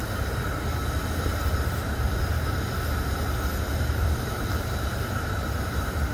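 Propane burner of an ammo-can fire pit burning steadily under lava rock, a constant hiss with a low rumble.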